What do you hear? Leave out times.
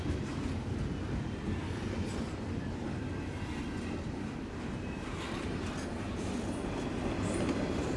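Double-stack container well cars of a freight train rolling past: a steady rumble of steel wheels on rail, with scattered clicks as the wheels cross rail joints.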